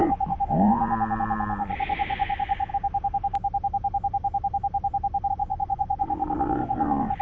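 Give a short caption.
Slowed-down cockpit audio: a steady, throbbing hum-like tone throughout, with drawn-out, pitch-shifted voice-like sounds coming and going over it.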